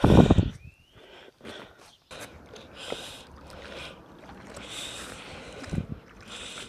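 A fishing magnet's rope being hauled in hand over hand out of canal water, heard as faint, soft swishes every second or so.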